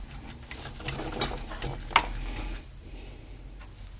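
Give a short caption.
Small screws and a screwdriver clicking and tapping on the metal valve cover of a four-stroke chainsaw engine as the cover screws are fitted: scattered light clicks.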